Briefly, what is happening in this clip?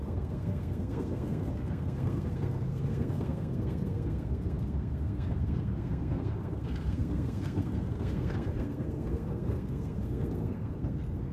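New R211A subway cars rolling slowly on the rails under tow: a steady low rumble of wheels on track, with occasional clicks.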